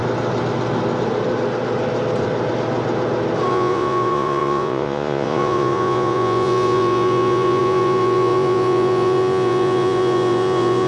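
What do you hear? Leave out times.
Metal lathe running with a steady motor hum while a carbide insert turns the splines off a hardened steel Chevrolet axle.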